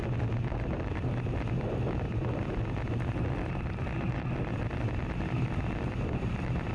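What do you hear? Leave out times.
Steady wind rushing over an action camera's microphone while riding a road bike at speed, a constant low rumble with no letup.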